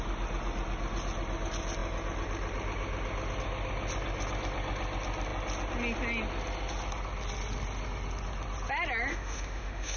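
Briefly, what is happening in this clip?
Tractor engine idling steadily.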